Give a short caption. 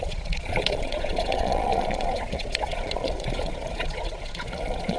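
Water heard through a submerged camera's waterproof housing.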